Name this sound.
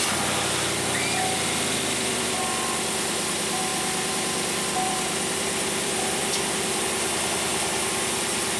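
truck engine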